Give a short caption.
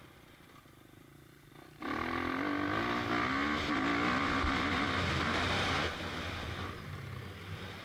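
KTM EXC-F 250 four-stroke single-cylinder dirt bike engine heard from the rider's onboard camera, revving hard through the gears. Its pitch climbs repeatedly under throttle, with short lulls where the rider shuts off.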